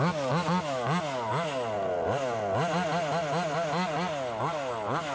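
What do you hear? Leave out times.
Taylor RC 35cc two-stroke gas engine of a 1/5 scale RC car.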